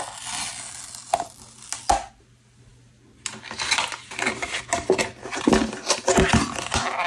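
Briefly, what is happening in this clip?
Paper packaging of an Apple Watch being torn open and handled: irregular spells of tearing, rustling and crinkling with sharp clicks as the paper trays are pulled apart.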